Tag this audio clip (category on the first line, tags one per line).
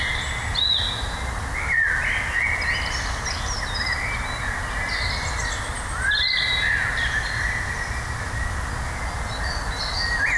Soundscapes > Nature
raspberry-pi
natural-soundscape
alice-holt-forest
nature
soundscape
phenological-recording
meadow
field-recording